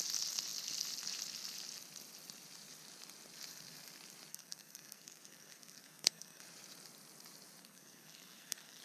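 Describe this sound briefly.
Wood campfire crackling and popping under a pan of batter fritters frying.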